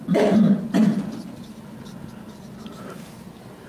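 Two short coughs in the first second or so, followed by faint room tone.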